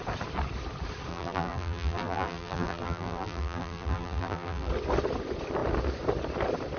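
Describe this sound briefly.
Harbour ferry under way on open water: wind buffets the microphone in uneven gusts over the rush of choppy water along the hull.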